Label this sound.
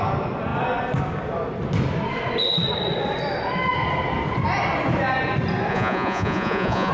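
scoreboard horn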